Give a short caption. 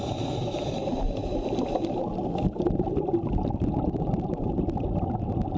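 Scuba diving heard underwater: a steady low rumble.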